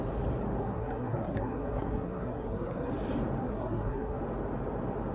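Steady road and engine noise inside a moving car's cabin, with a low even hum.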